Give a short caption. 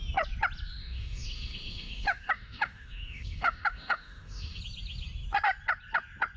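Turkey yelps and clucks: scattered sharp single clucks.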